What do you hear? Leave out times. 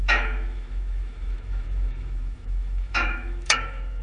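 A few sharp metallic clinks over a steady low rumble.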